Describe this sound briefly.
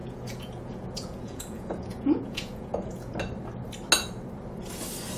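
A spoon and chopsticks clinking and tapping against a metal bowl while eating, a few separate light clicks spread out.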